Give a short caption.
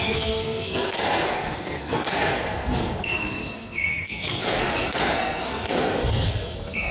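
A squash rally.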